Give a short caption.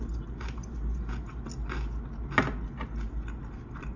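Close-up eating sounds: chewing, with scattered sharp clicks of metal chopsticks and a spoon against bowls and plastic food containers.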